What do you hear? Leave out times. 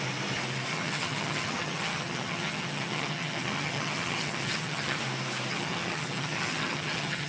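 A steady hiss over a low, steady mechanical hum.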